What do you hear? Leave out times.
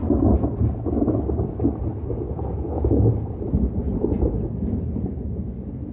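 Rolling thunder.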